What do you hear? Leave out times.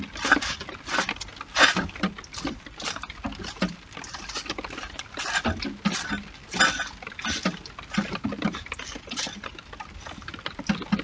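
European hedgehogs scuffling and rustling through dry grass and leaf litter.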